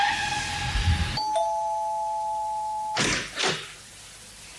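The tail of a car's tyre squeal dies away. About a second in, a two-tone doorbell chime sounds: two steady notes, the lower entering just after the higher, held for about a second and a half and then cut off. Two short noises follow.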